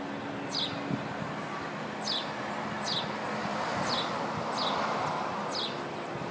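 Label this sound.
bird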